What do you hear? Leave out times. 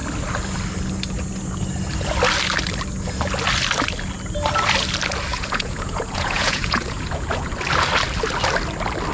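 Coracle paddle strokes.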